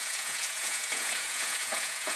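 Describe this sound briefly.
Dried red chillies, garlic, ginger and green chillies sizzling in hot sesame oil in a nonstick pan, stirred with a spatula that now and then clicks and scrapes against the pan. The spices are being fried until their raw smell is gone.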